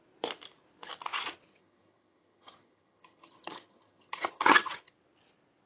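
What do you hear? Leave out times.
Thick slime being pulled by hand out of a plastic ice cube tray and pressed into a glass dish: about ten short, irregular sticky squelches with quiet gaps between them.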